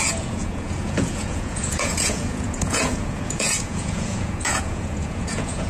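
Metal serving spoon clinking and scraping against a steel pot while scooping rice, a handful of separate sharp clinks a second or so apart.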